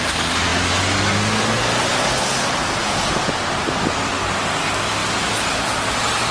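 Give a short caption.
Steady road traffic passing at a busy intersection, with a few short car horn toots scattered through.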